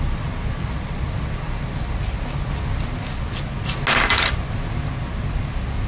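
Small metal lock parts ticking faintly as the Illinois Duo wafer cam lock is handled and taken apart, then a sharp metallic clink with a brief high ring about three and a half seconds in as the removed steel cam comes off and lands.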